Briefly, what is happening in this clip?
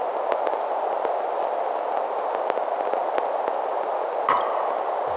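A steady hiss with sparse faint clicks, the vinyl-crackle noise bed of a lo-fi R&B track, with no instruments playing.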